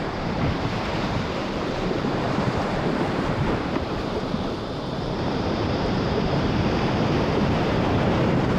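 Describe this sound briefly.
Rushing whitewater of a river rapid, heard from a packraft running through it. The rush grows steadily louder as the raft drops into the bigger waves.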